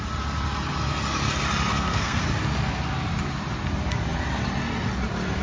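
A motor vehicle's engine running steadily, with road traffic noise that swells about one and a half seconds in.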